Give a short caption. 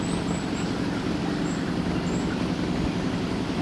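Engine of a small fibreglass canal cruiser (a Microplus 600) running steadily under way.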